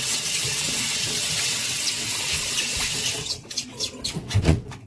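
Bathroom tap running steadily into a sink, shut off about three seconds in, followed by a few short clicks and knocks of items being handled at the counter.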